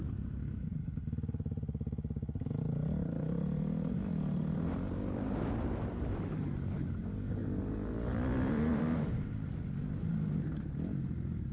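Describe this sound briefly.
Off-road motorcycle engine heard close up from the bike while riding, the revs climbing and dropping over and over as the throttle is opened and closed.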